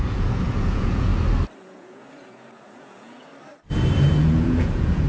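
Engine and road noise inside a moving old Agrale city bus: a dense, low rumble. About one and a half seconds in it drops suddenly to a much quieter hum, and about two seconds later the loud rumble comes back.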